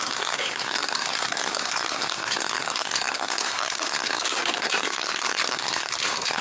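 Rain pattering steadily, a dense hiss of small drop clicks.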